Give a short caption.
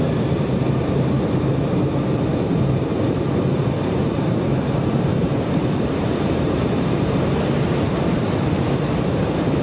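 Steady drone of factory machinery with a constant low hum.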